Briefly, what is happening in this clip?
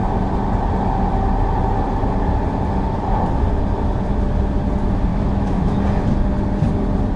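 JR West 221 series electric train running, its DC traction motors under field-added excitation control. A steady rumble of wheels on rail sits under a motor and gear whine that rises slowly in pitch as the train gathers speed.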